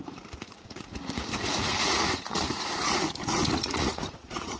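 Deflated NRS Otter Fishing Dodger XL 14-foot raft being unrolled on snow: its heavy fabric rustles and scrapes as it slides out, then thumps down three times as it flops flat.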